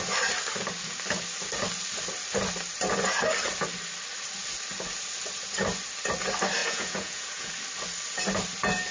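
Metal spatula scraping and knocking irregularly against a metal pot as chopped vegetables are stirred in hot oil, with a steady sizzle of frying underneath.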